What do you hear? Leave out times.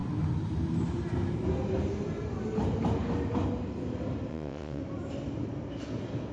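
London Underground Piccadilly line tube train (1973 Stock) rumbling loudly into a deep-level station platform.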